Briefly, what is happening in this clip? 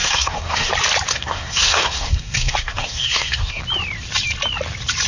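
Footsteps swishing and squelching through waterlogged grass, an irregular run of wet steps.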